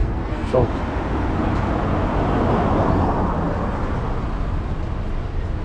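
Street traffic on the road beside the walker, with a vehicle passing that swells up and fades away around the middle.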